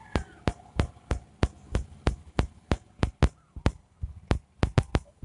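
Sharp, regular clicks or taps, about three a second, over a faint low hum.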